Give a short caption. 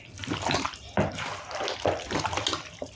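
Hands mixing and kneading raw chicken pieces in a wet yogurt, lemon-juice and spice marinade in a plastic bowl: faint, irregular wet smacks and clicks.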